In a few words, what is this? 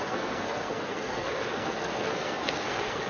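water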